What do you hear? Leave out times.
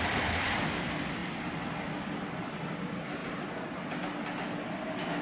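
Shinkansen bullet train running along the station tracks.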